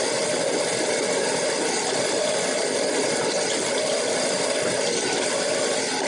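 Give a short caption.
Bathroom sink tap running steadily while face wash is rinsed off the face.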